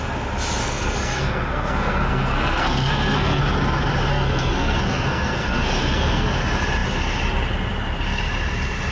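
Semi-truck's diesel engine running steadily at the ramp, with a short hiss about a second in.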